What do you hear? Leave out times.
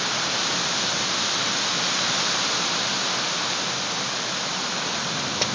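Heavy thunderstorm downpour: a steady, even hiss of rain pouring down, with a few small sharp ticks now and then.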